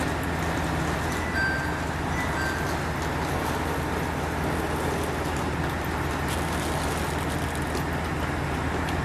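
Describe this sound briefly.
Diesel engines of a JR West KiHa 189 series limited express railcar running with a steady low hum at the platform.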